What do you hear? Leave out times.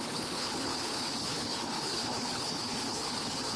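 Drag race car's engine running at a loud, steady idle.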